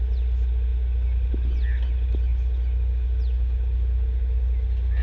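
Outdoor ambience: birds calling with a few short, faint, falling chirps over a steady low rumble, with a couple of small clicks.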